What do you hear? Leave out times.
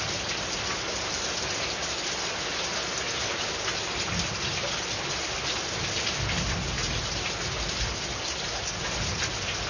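Heavy rain falling steadily on a rooftop.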